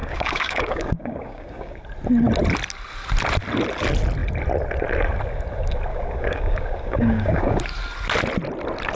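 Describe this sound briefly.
A swimmer's strokes through water.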